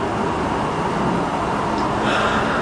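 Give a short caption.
A person sniffing deeply at a glass jar candle held against the nose, the breath drawn in over steady room noise.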